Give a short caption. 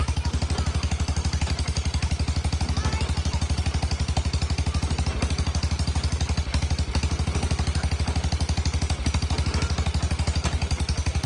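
Engine of an antique stationary hay baler running steadily at an even pace, driving the baler as hay is fed into it.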